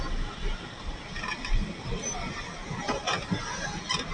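Scooter ridden slowly over a rough road: a few sharp rattling clicks, loudest about two seconds in, over faint road noise.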